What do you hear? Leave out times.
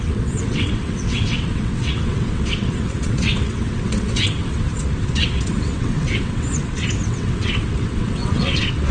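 Small songbirds chirping faintly.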